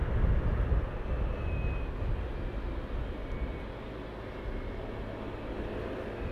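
Vehicle travelling along a road: steady engine and road noise with some wind rumble, easing off a little midway and picking up again toward the end.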